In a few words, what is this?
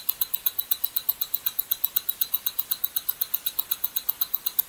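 watch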